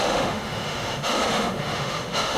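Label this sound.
breathing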